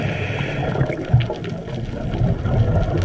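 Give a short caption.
A diver breathing through a scuba regulator underwater.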